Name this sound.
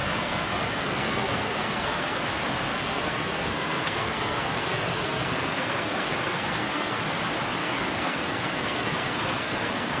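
waterfall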